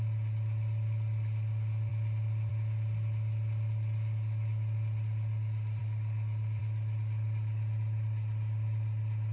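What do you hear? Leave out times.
JEE window exhaust fan's small electric motor running with a loud, steady low hum and airflow hiss, on a really cold start with bearings that probably just need oiling.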